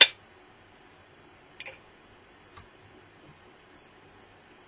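A sharp metallic click as a small metal weight is fitted onto the hanger under the shaft of a magnetically suspended flywheel, followed by two much fainter clicks a second and a half and two and a half seconds later.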